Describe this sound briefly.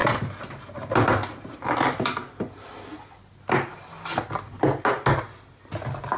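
Cardboard packaging being handled and closed up: a white cardboard tray sliding into its sleeve, with irregular scrapes, rubs and sharp knocks of the box.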